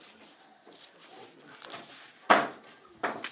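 Pages of a book being turned and handled: faint rustling, then a sharp loud rustle about two seconds in and a smaller one shortly after.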